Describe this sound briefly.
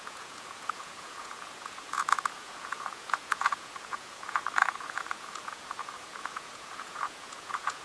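Highly amplified feeding sounds of an Angoumois grain moth caterpillar inside a maize kernel: irregular dry clicks and scrapes over a faint hiss as it eats out the grain.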